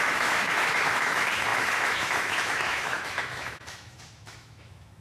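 Audience applauding: dense clapping that thins to a few scattered claps and dies away about three and a half seconds in.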